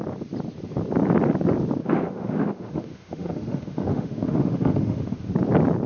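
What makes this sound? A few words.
wind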